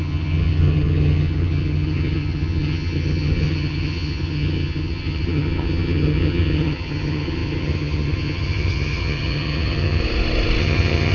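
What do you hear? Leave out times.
Electric RC helicopter (Align T-Rex 600 ESP under a Hughes 500E scale body) in flight: a steady whine of the motor and spinning rotors.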